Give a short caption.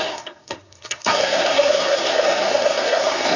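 Drill press running, its bit boring large holes through plywood. The cutting gets louder in stretches.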